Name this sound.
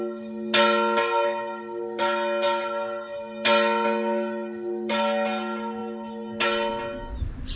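church bell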